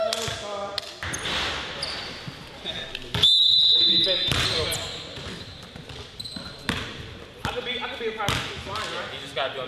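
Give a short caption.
A basketball being dribbled on a hardwood gym court, bouncing in quick runs, with voices around it.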